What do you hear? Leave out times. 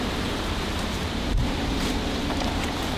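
Footsteps and rustling through leafy undergrowth, with several sharp snaps and knocks of twigs and branches, over a faint steady hum.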